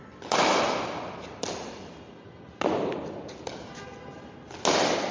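Cricket bat striking the ball three times, about two seconds apart, each crack ringing on in a hard-walled hall. A lighter knock follows the first two strikes.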